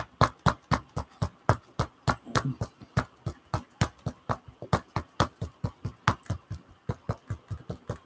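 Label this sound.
ink pad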